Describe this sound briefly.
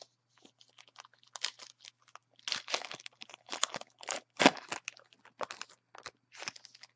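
A 2014 Topps Allen & Ginter card pack's wrapper being torn open and crinkled by hand.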